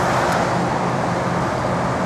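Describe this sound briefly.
City street traffic: a steady low engine hum from idling or slow-moving vehicles, with cars and a transit bus passing in several swells.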